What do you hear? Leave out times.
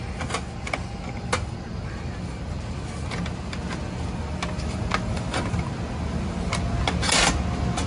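Push buttons on a 1988 Toyota AM/FM cassette car stereo being pressed, giving irregular short clicks.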